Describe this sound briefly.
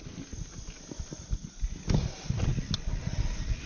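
Niner Jet carbon mountain bike rolling along a dirt singletrack trail: a steady low rumble of tyres and frame over the ground. Scattered knocks and rattles come as it hits bumps.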